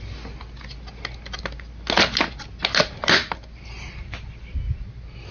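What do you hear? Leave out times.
Hands handling the plastic body of a Dolce Gusto Piccolo XS capsule coffee machine, which is still switched off: scattered light clicks and taps.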